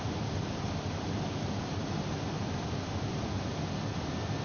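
Steady rush of an Airbus airliner's cabin noise in flight, engine and airflow heard from inside the cabin at a window seat.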